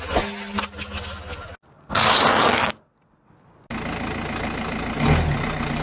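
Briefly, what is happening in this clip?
Car tyre rolling over and crushing things with the engine running slowly.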